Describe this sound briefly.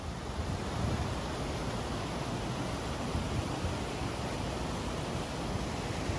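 Rhine Falls: the steady rush of water pouring over the rocks of the falls, loud and even.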